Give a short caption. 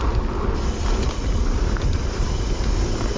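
Mountain bike riding over a dirt trail: a steady rumble of tyres and rattling of the bike, with wind buffeting the microphone.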